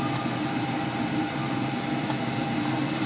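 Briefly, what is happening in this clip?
Steady jet airliner cabin noise during final approach: the even rushing of engines and airflow, with a few faint steady tones through it.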